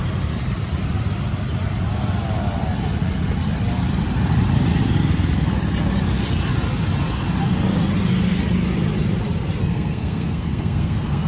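Street traffic, motorbikes and cars running steadily, with faint voices in the background.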